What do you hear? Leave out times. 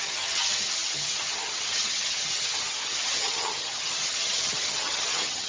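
A utensil stirring and scraping through a bubbling gravy base in a hot skillet, over a light sizzle.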